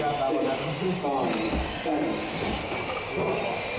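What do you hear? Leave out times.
Several electric 1/10 mini RC cars racing on a carpet track, their motors whining and rising and falling in pitch over and over as the cars accelerate, brake and pass by.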